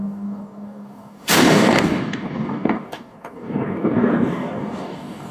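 A small signaling cannon fired once by its lanyard: a single very loud boom about one and a half seconds in, followed by a long rumbling echo that dies away. A steady low hum is heard before the shot.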